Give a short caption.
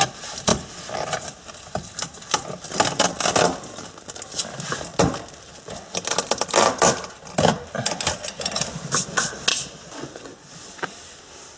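Irregular clicks, knocks and scrapes of the rubber shift boot and loose center-console trim being handled and lifted around a Datsun 240Z's shift lever.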